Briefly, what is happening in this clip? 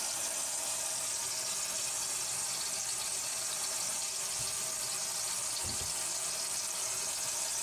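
Kitchen faucet running steadily into a stainless sink and down the drain of a newly installed garbage disposal, under a faint steady hum; this is a leak test of the new unit's connections.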